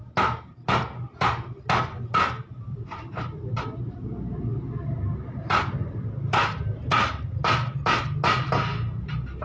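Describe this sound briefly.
Sharp taps and clicks of work on the plastic cylinder head cover of a Toyota 2KD diesel while its injector tube seals are fitted.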